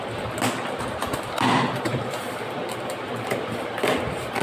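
Hands handling a cardboard monitor box, with about four short sharp taps and knocks on the cardboard spread over a few seconds.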